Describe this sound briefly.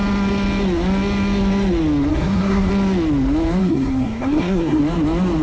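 125cc two-stroke kart engine idling.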